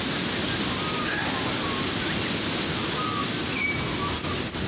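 Steady rush of a flowing river, with birds chirping here and there; a few short high chirps come in near the end.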